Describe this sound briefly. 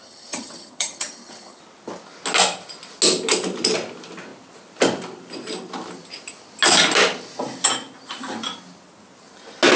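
Steel-on-steel clanks and clinks, many separate knocks, some ringing briefly: a steel setup bar being slid out of the bore of a cast-iron part clamped on a lathe fixture plate and tools being handled around it.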